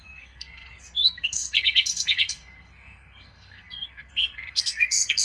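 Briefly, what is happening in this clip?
Nightingale singing.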